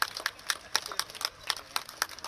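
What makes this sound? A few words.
clicks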